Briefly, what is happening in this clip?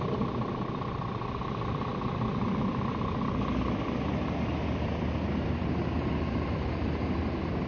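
Scania R450's 13-litre inline-six Euro 6 diesel idling steadily.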